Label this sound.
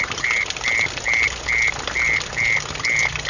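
mole cricket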